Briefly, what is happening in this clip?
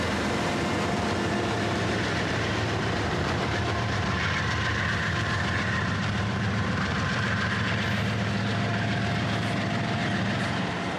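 Norfolk Southern intermodal freight train passing close by.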